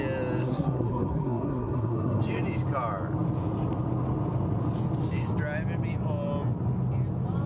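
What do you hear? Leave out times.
Steady road and engine rumble inside the cabin of a car driving on a highway.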